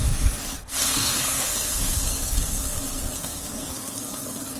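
Duck quarters sizzling skin-side down in a dry nonstick pan with no oil, the skin searing and rendering its fat. A steady hiss that breaks off briefly about a second in, then slowly fades.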